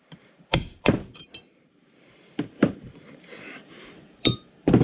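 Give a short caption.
Brass hammer tapping a brass punch to drive a bevel gear out of the cast housing of a Dorian right-angle milling attachment: a dozen or more sharp, irregularly spaced knocks.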